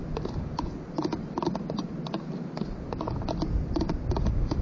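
Metal spoon tapping and scraping against a plastic food container in quick, irregular clicks as chopped onion and bell pepper are scraped out into a pot.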